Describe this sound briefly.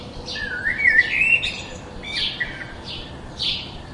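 Small songbirds chirping.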